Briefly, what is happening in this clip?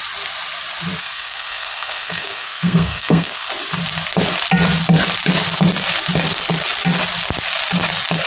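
Diced onion, garlic, chili and celery sizzling in a hot pan while a wooden spatula stirs and scrapes them against the non-stick surface in quick strokes.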